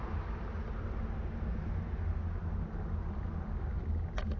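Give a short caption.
Loud, steady low rumble of wind on a GoPro microphone riding on a moving recumbent trike, with road noise beneath it. A woman's voice speaks in short stretches, half buried in the rumble.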